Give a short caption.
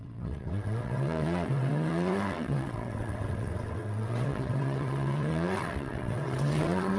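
A motor vehicle engine revving up in rising surges and easing off.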